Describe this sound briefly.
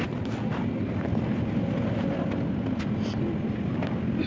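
Steady rushing hum of a parked airliner's ventilation with a faint high whine, heard at the boarding door, under passengers' murmur.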